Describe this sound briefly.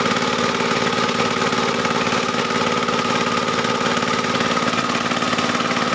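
The engine of a portable circular sawmill (serkel keliling) running steadily with no log in the cut, with a constant whine.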